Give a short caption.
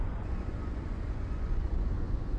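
City road traffic: cars, a bus and trucks passing with a steady low rumble of engines and tyres.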